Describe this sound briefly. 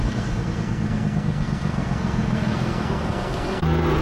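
Semi truck's diesel engine running steadily as the tractor pulls a loaded tanker trailer away slowly.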